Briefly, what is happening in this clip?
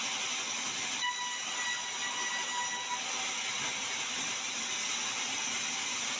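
Sawmill band saw running and ripping a mahogany log into long boards: a steady, dense rush of the blade through the wood.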